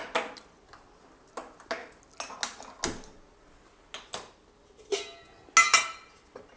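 Metal kitchenware being handled at the stove: a string of sharp knocks and clinks of pan and utensils, several ringing briefly, the loudest a little after five and a half seconds in.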